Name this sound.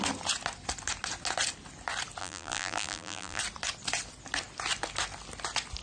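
stirring batter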